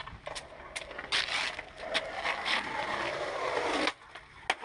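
Skateboard wheels rolling on pavement and getting louder, then a scraping slide down a metal stair handrail that cuts off suddenly about four seconds in, followed by the sharp smack of the board landing.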